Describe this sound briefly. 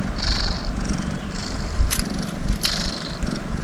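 A stray tabby cat purring steadily.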